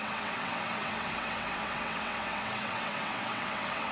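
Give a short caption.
IKAWA Home hot-air coffee roaster running while roasting a batch of green beans. Its fan makes a steady, rushing whir, with a constant low hum and a thin high whine over the air noise.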